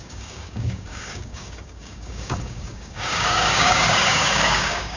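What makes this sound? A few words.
saw on rail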